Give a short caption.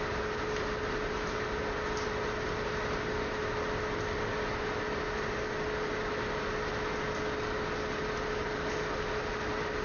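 Steady room noise: an even hiss with a constant hum, and a few faint ticks from hands handling wires and tape on the bench.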